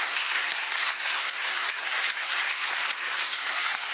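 Audience of schoolchildren applauding: dense, steady clapping from many hands.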